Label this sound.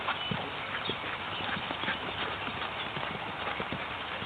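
horse hooves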